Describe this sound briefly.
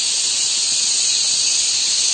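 Steady high-pitched insect chorus filling the forest, an even hiss with no low rumble.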